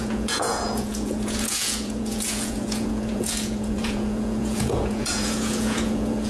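Dry onion skin being peeled off with a paring knife: papery crackling and rustling in short strokes, with a couple of sharp knocks of the knife on a wooden cutting board, one about four and a half seconds in. A steady low hum runs underneath.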